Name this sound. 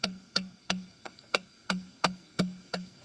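tool striking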